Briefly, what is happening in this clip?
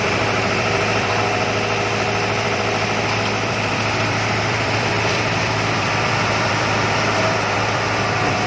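Engine running steadily with a constant low hum under a haze of machinery noise.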